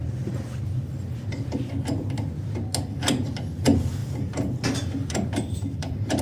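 Socket ratchet clicking in a run of short ticks, starting about one and a half seconds in, as the brake caliper's guide bolt is run in and tightened after a front brake pad change.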